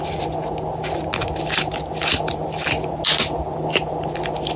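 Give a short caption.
Scattered sharp clicks and crackles from hands handling slime add-ins: a plastic pill organizer and soft clay being worked over a dish of slime. The clicks come in two clusters.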